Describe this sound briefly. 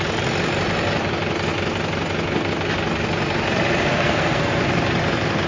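JCB 3DX backhoe loader's diesel engine running steadily under load while the machine digs and pushes earth, its note shifting now and then as the load changes.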